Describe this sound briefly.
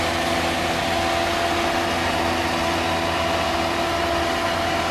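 Steady engine drone with a constant hiss, its pitches holding nearly level throughout.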